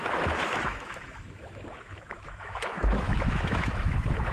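Water sloshing and splashing, with a low thump about two and a half seconds in.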